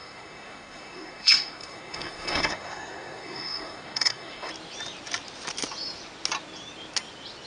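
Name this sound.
tapping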